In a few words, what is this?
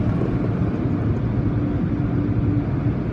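car wash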